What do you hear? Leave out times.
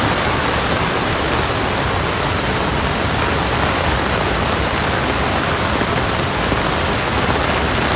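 Torrential rain pouring down onto a road, a steady hiss of water.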